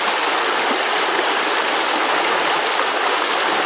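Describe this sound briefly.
Small stream babbling over rocks: a steady, even rush of flowing water.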